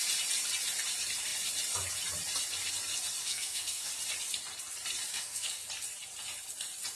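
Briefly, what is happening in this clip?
Raw chicken pieces sizzling and crackling in hot oil in a nonstick wok.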